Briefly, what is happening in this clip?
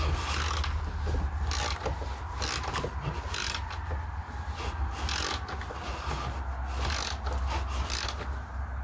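Socket ratchet being worked in short strokes.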